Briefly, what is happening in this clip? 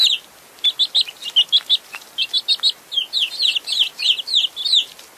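Newly hatched chicks peeping: rapid, high, falling peeps in runs, several chicks at once.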